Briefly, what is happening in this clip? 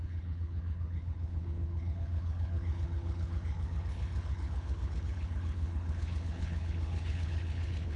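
Freight train at a road crossing, its low diesel hum growing steadily louder as it approaches.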